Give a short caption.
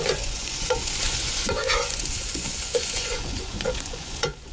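Lobster chunks sizzling in garlic butter in a nonstick skillet, stirred with a plastic spoon that scrapes and clicks against the pan.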